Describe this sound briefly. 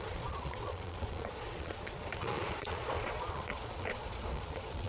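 Insects trilling on one steady high note, with scattered sharp clicks and scratches as fingers scrape into a flower bud on a dragon fruit stem.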